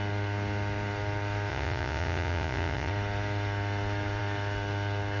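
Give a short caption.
Electric trolling motor driving a kayak at a steady speed.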